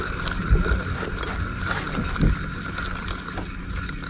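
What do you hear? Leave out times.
Spinning fishing reel being cranked to wind in a hooked fish, its gears ticking and clicking, over a steady low hum and a thin steady whine.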